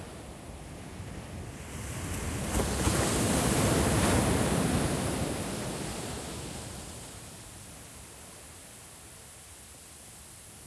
Sea shore at night-BRV
Waves at night at shoreline at Santa Clara beach, Panama - Olas en la noche en la costa de Playa Santa Clara, Panama
Beach, Olas, Playa